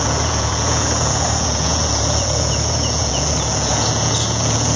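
Steady, high-pitched chorus of insects over a low, steady rumble, with a few faint short chirps about halfway through.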